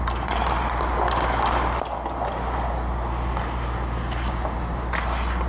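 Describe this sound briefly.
Ice hockey play on a rink: skate blades scraping and cutting the ice, with scattered sharp clacks of sticks and puck.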